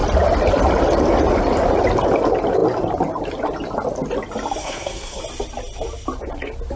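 Continuous rushing, trickling water, most of it low and churning, with a thin higher hiss added for a couple of seconds past the middle.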